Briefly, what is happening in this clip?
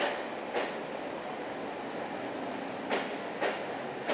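A rake of passenger coaches rolls slowly past with a steady rumble.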